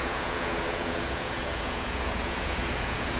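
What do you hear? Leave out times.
Airliner jet engines running, a steady noise with several engine tones.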